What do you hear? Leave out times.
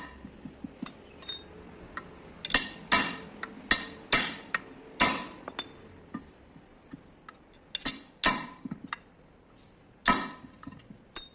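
A hammer strikes a steel punch to drive rivets out of an Ashok Leyland bus brake shoe. It gives sharp metallic clinks with a short ringing ping, in irregular groups of one to three blows.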